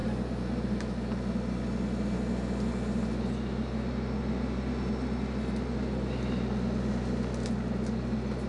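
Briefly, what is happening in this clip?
TYM T264 compact tractor's diesel engine running steadily while it powers the rear backhoe digging out a stump.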